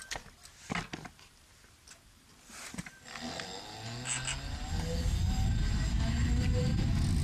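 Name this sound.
electric bike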